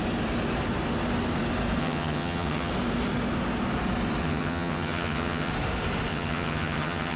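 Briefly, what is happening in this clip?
Steady jet engine noise from an Airbus A350-900 heard inside the cockpit: a continuous rush with a low hum and thin, high-pitched whining tones.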